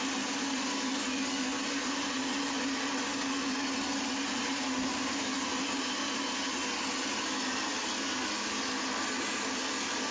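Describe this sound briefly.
Vapor blasting gun spraying a water-and-abrasive slurry driven by compressed air inside a blast cabinet, stripping corrosion from a vintage motorcycle carburetor's steel parts: a steady loud hiss with a low hum beneath it.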